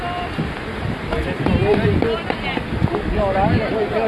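Indistinct voices of several people talking, with a few sharp knocks in the middle, the loudest a little over two seconds in.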